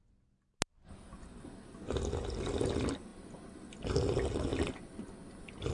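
Water sound rising in swells about a second long, roughly every two seconds, after a single sharp click about a second in.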